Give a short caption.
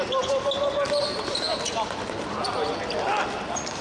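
Futsal ball being kicked and bouncing on a hard court, sharp knocks scattered through.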